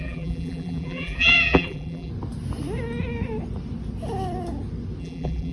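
Domestic cat meowing four times, about one call every second and a half, the second call rising and the loudest, the last one falling: a cat asking to be petted.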